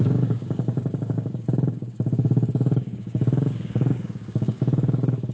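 Stock Suzuki Satria FU 150 single-cylinder four-stroke engine revved hard in several throttle bursts, dropping back briefly between them.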